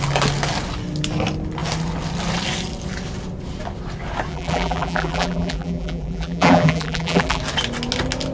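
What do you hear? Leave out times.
Foil trading-card pack wrappers crinkling and tearing as packs are handled and ripped open.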